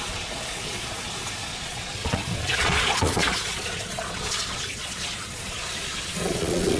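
Water running steadily in a kitchen, with a short louder rush and a few sharp knocks like dishes or utensils clattering about two and a half seconds in.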